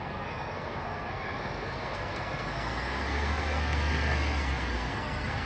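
Distant, steady jet rumble of a McDonnell Douglas MD-11F trijet freighter passing high overhead at cruise altitude. A deeper low rumble swells from about three to five seconds in.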